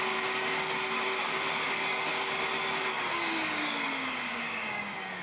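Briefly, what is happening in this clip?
Food processor motor whirring at full speed as its blade churns a thin liquid sauce.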